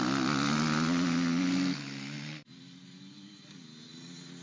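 Dirt bike engines: one passes close by, loud and revving with a wavering pitch for about two seconds, then drops away. After a sudden break about halfway through, bikes run steadily and more quietly further off.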